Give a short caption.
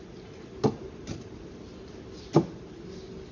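Watermelon chunks dropped by hand into a glass blender jug, each landing with a short knock or thud at irregular intervals.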